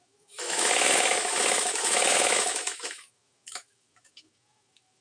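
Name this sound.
sewing machine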